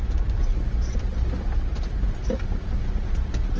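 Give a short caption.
Elf 4x4 campervan driving over a broken, potholed road, heard from inside the cabin: a steady low engine and road rumble with scattered small knocks and rattles.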